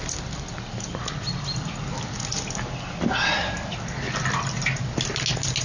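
Water splashing and dripping as hands scoop water from a metal bucket and throw it onto a face, with a cluster of louder splashes about two thirds of the way through.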